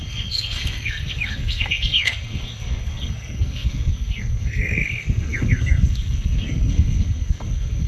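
Several birds chirping and calling: many short, downward-sliding notes, with one longer, brighter call about four and a half seconds in, over a low, uneven rumble.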